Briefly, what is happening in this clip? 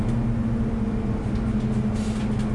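Bus cruising on a winding road, heard from on board: a steady drone with road noise, its pitch stepping up and down several times, and a few brief rattles.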